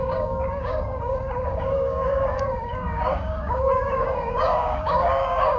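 A pack of beagles baying on a rabbit's trail: several dogs giving long, drawn-out howls that overlap without a break, the sign that the pack is on the scent and running the rabbit.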